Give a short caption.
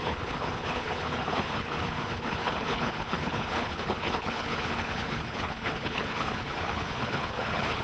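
Twin MerCruiser 5.0L fuel-injected V8 inboards driving a cabin cruiser under way, heard from the helm with wind rushing past.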